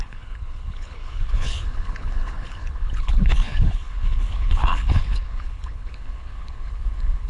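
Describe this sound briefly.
Sea water sloshing and splashing against a camera held at the surface by a swimmer, with a steady low rumble as it bobs in and out of the water.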